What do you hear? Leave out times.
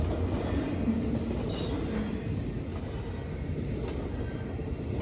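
Double-stack intermodal freight cars rolling past: a steady rumble and clatter of steel wheels on the rails.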